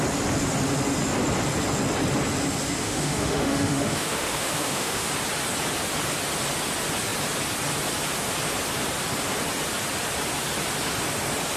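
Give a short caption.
Twin turboprop engines of a Navy E-2 Hawkeye running on the deck with propellers turning: a steady, loud rush of noise with a high thin whine over it. The tone shifts a few times.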